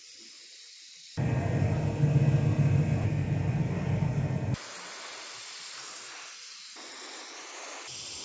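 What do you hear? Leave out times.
Paint spray hissing steadily, with a louder stretch carrying a low rumble early on.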